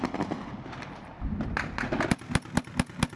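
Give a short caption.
Small-arms gunfire in rapid shots.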